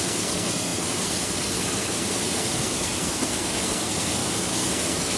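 Top-loading washing machine in its spin cycle: the tub and agitator spinning with a steady mechanical drone.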